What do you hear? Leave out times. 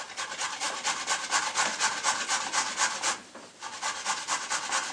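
Boiled beet being grated on a box grater.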